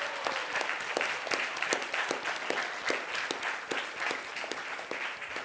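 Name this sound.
applause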